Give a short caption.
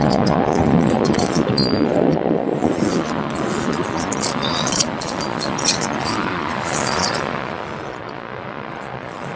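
Steady rushing noise on a climber's body-mounted camera microphone, with many light metallic clinks from the climbing gear on the harness while he jams up a finger crack.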